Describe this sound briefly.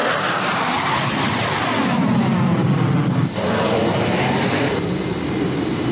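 Jet fighter flying past.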